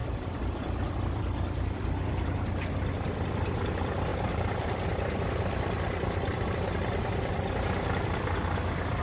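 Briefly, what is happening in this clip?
DAF XF 105.460's 12.9-litre six-cylinder PACCAR MX diesel idling steadily.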